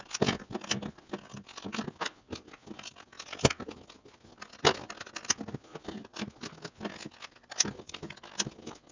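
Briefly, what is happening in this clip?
Irregular small clicks and taps as thin bar magnets are slid into the slots of a 3D-printed plastic socket organizer and the printed pieces are handled on a table.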